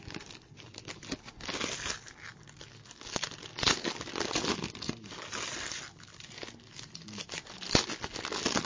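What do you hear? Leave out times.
Foil trading-card pack wrappers being torn open and crinkled by hand, in irregular crackling bursts that come and go.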